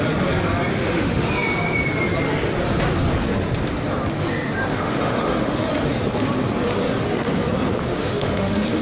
Tallinn Pikk
weekend, people gathering at a place in the old town